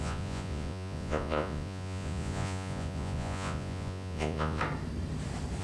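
Steady low background rumble with a few short knocks, two about a second in and two about four and a half seconds in.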